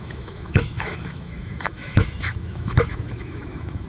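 Basketball bouncing on a concrete driveway: three sharp, loud bounces at uneven intervals, with a couple of fainter taps between them.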